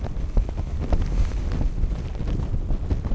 Microphone in the beach bin with strong wind.Rue Hippolyte Durand, Saint-Nazaire, France - Microphone in the beach bin, Saint-Nazaire
recorded with Zoom H4